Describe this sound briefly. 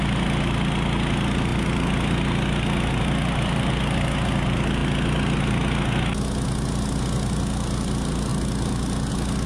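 A vehicle engine running steadily.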